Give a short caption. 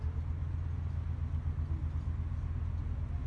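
Steady low rumble of the car ferry St Clare under way, heard on its open deck, with wind buffeting the microphone.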